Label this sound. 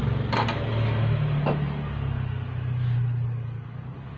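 vehicle engine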